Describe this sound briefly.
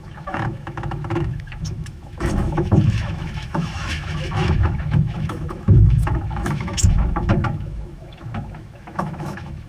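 Wind and water noise aboard a small sailing boat, a constant low rumble, with frequent clicks and knocks from the sheets and fittings as the lines are handled.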